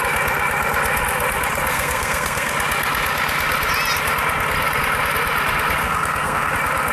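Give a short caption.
Walking tractor's Kubota RT120 single-cylinder diesel engine running steadily under load with an even, fast pulse of firing strokes as it works through paddy mud.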